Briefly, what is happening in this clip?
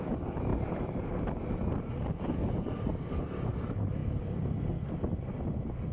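Motorcycle being ridden along a road: the engine runs steadily under a rush of wind on the microphone and road noise.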